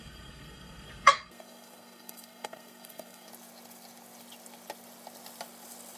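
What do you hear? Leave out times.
Kitchen cooking sounds.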